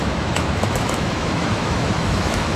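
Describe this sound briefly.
Steady rushing of creek water.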